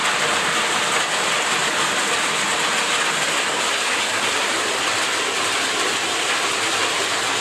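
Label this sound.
hail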